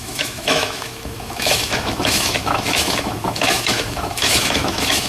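Socket wrench on an extension bar tightening the mounting bolts of a new dishwasher motor: irregular metallic clicks and clinks with short bursts of ratcheting.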